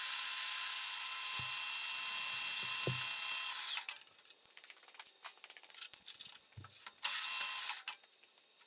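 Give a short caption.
Metal lathe turning a spacer, running in three spells of a loud, steady high-pitched whine that start and stop abruptly. In the pauses between runs there are a few low clunks.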